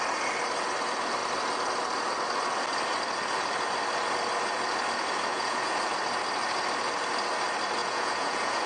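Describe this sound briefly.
A Central Trains diesel multiple unit's underfloor engines running steadily while the train stands at the platform, under an enclosed station roof.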